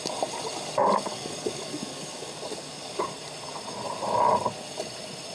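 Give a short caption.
Underwater ambience heard through a camera's waterproof housing.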